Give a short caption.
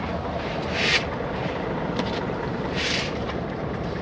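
Bus engine and road rumble heard from inside the cabin of a sleeper bus, steady and low throughout.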